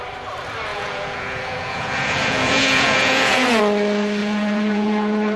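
Citroën DS3 rally car's engine at full throttle on a gravel stage. The note grows louder as the car approaches, then drops in pitch about three and a half seconds in as it goes by.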